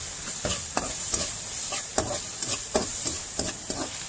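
Bagoong (shrimp paste) sautéing in hot oil with tomato, onion and garlic in a large pan: a steady sizzle, with a spatula scraping and tapping against the pan in irregular strokes several times a second.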